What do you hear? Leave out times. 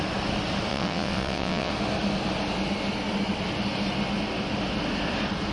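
Vintage steel passenger cars of a train rolling past on the rails.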